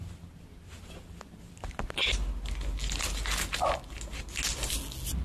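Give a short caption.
Clear sticky tape being pulled from the roll and wound around wrists: a run of short, crackly rips.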